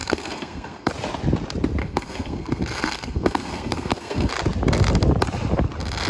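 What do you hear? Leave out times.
Aerial fireworks firing in rapid volleys and bursting overhead.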